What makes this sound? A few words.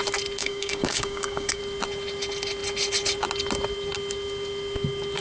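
Lego bricks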